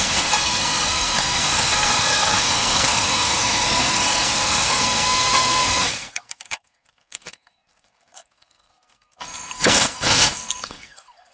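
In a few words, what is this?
jigsaw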